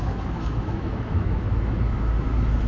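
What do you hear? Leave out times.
Downtown street traffic.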